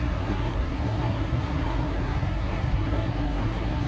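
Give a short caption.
Gravity-feed paint spray gun hissing as it sprays paint onto a car panel.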